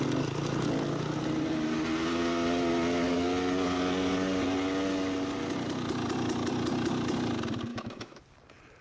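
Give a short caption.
Two-stroke dirt bike engine running under way, heard close from the rider's own bike.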